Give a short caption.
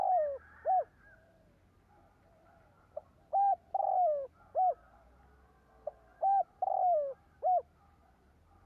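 Spotted dove cooing: a three-note phrase.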